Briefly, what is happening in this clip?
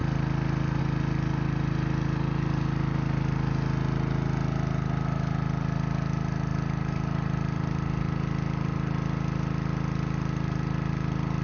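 Honda WB30XD water pump's single-cylinder four-stroke petrol engine running steadily at a constant speed, under load as it pumps water out of a flooded rice field through its discharge hose.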